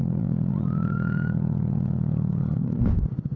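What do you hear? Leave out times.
A 125 cc motorcycle engine running at a steady speed.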